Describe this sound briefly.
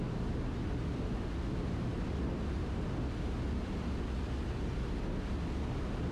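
60-inch Orbinox fixed cone valve discharging at full flow, its cone of spray rushing out into the concrete chamber: a loud, steady rush of water, heaviest in the low end.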